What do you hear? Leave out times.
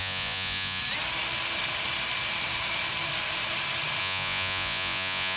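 Cordless drill spinning a 3/32-inch bit through the clogged burner port holes of a brass grill burner.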